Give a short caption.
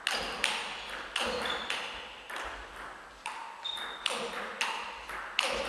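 Table tennis rally.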